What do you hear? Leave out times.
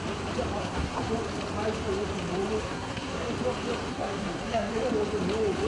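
Indistinct voices of several people talking at a distance over a steady background hiss.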